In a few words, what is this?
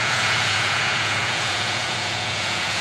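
tractor engine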